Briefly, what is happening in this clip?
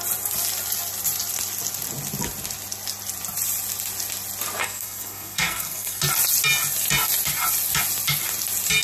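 Butter, garlic and herbs sizzling in a frying pan, with scattered clicks and taps of tongs and pieces going into the pan.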